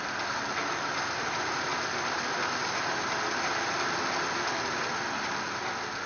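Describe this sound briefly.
Small portable DF-180A water-well drilling rig running under test, a steady machine noise.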